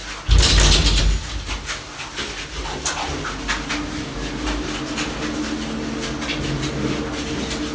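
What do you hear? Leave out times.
Hands scrubbing shampoo lather into a wet, short-coated Dogo Argentino in a shower cabin: a continuous wet rubbing with many quick strokes.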